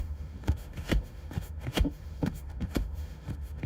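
Baseball trading cards being flipped one by one through the hands: faint, irregular soft ticks of card stock, about a dozen.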